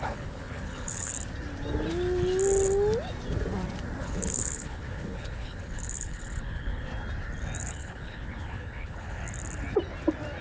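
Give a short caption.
Spotted hyenas calling.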